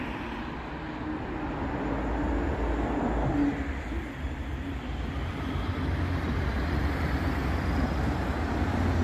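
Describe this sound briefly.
Street-side rail stop ambience.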